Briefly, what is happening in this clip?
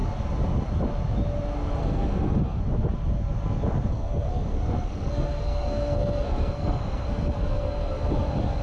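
A spinning chair-swing ride in motion: wind buffeting the microphone as the ride goes round, over a steady mechanical whine.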